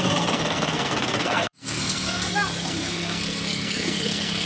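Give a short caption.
Tractor diesel engines running steadily, heard with rushing water from a tractor standing in a river.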